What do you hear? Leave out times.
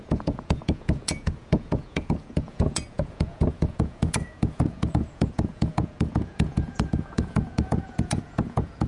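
Meat cleaver chopping raw meat into mince on a wooden stump chopping block.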